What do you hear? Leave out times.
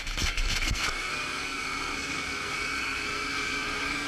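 ATV engine running steadily under way, heard from the rider's seat, with wind noise on the microphone.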